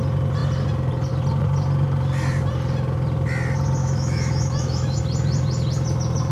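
Steady low drone of a boat engine running, with birds chirping over it: a few chirps about two seconds in, then a rapid, even trill of high chirps from about three and a half seconds in.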